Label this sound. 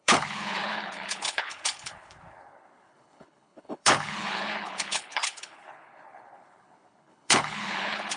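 rifle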